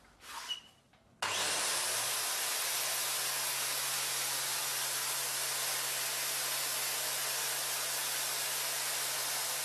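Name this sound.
angle grinder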